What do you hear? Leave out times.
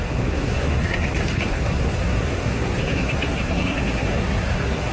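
Birds calling in short runs of quick chirps, with a few sharp single notes in between, over a steady low rushing background.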